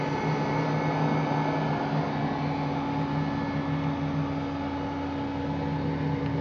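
PC power supply running the incubator, its cooling fan giving a steady whir with an electrical hum underneath.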